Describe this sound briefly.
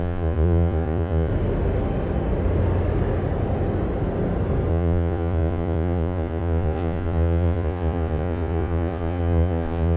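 Steady low rumble of a passing container ship's engine and propulsion, unchanging throughout.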